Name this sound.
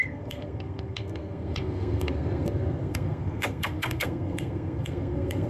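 parrot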